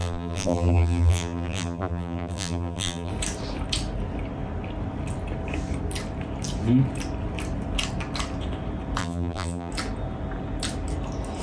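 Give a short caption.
Close-up eating sounds: biting and chewing a piece of spicy pork-leg pickle, with many short wet mouth clicks and smacks.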